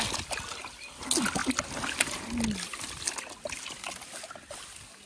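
A fish splashing in a shallow plastic basin of water, with scattered sharp splashes and knocks, and a few short low vocal sounds in the first half.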